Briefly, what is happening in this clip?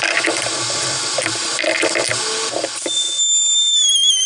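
Power tools working wood in several short takes.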